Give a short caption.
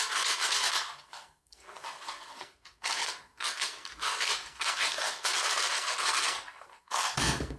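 Hard bits rattling inside a clear plastic container shaken by hand: rapid clicking in several bursts with short pauses between them.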